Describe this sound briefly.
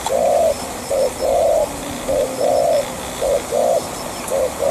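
Spotted dove cooing.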